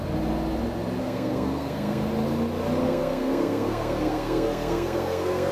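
393 cubic inch Ford Cleveland V8 with LPG liquid injection, accelerating under load on an engine dyno during a ramp run. Its pitch rises steadily as it climbs through the rev range.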